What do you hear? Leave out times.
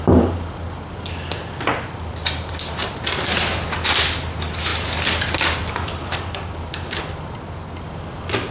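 Aluminium foil tape being pulled off the roll, handled and pressed down along a box seam by hand.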